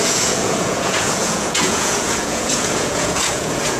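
A few light, sharp knocks and clicks, the loudest a little under two seconds in, over a steady background hiss.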